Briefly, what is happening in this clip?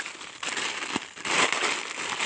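Clear plastic packaging crinkling and crackling as it is unwrapped by hand.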